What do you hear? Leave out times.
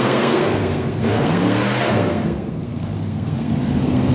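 Monster truck engine revving hard, its pitch climbing and dropping again and again, with a couple of short lulls.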